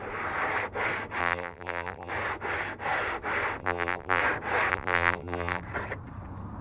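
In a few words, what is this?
hand tool on wood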